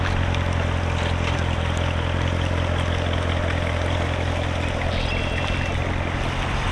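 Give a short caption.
Chevrolet C7 Corvette Stingray's 6.2-litre V8 running with a steady low rumble as the car creeps along at walking pace.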